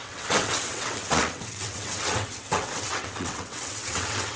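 Cardboard boxes of firecrackers being handled and pulled out of a large cardboard carton: a few sharp knocks and rustles.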